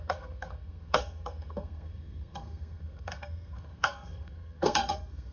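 Metal paint-can opener key prying up the lid of a gallon paint can, making a series of sharp, irregular metal clicks and snaps as it works around the rim, the loudest about half a second in and near the end.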